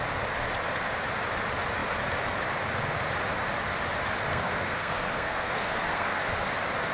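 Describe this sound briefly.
Floodwater rushing across a road: a steady, even rushing noise.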